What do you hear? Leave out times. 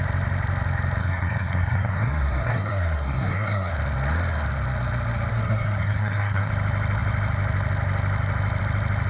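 1978 Honda GoldWing's flat-four engine idling steadily.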